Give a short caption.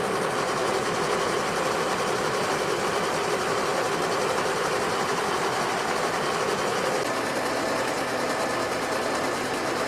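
Vertical milling machine running, its 90-degree solid carbide V end mill cutting a V-groove into a steel vise jaw plate.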